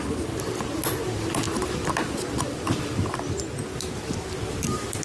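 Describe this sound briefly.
Metal tweezers clicking and tapping against the metal housing and small plastic gears of an opened geared stepper motor: a string of sharp, irregular clicks, a few of them louder.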